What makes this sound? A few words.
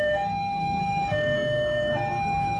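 crossing alarm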